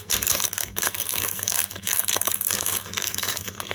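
Plastic packaging crinkling and rustling in the hands, a dense run of irregular crackles.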